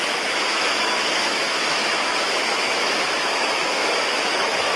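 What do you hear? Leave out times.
Water rushing and splashing into a pool in a steady, even noise.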